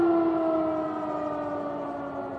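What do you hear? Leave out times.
Federal Signal 508-128 dual-tone rotating electromechanical warning siren sounding the Attack signal.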